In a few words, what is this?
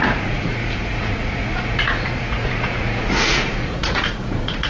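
room tone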